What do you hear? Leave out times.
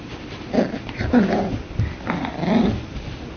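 Eight-week-old puppy growling in playful tug-of-war over a plush toy.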